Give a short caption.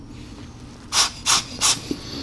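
Rubber hand air blower squeezed again and again, puffing short bursts of air to blow dust out of a camera's exposed rangefinder mechanism.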